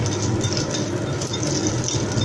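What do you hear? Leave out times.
Shallots and garlic frying in oil in a clay pot on a gas burner, with stirring chopsticks clicking now and then against the pot.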